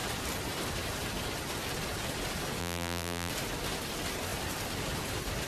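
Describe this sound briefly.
Steady rain falling, an even hiss with faint drop ticks throughout.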